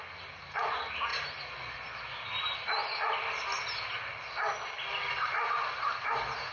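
A dog barking repeatedly, short single barks coming in uneven bunches about every second or so.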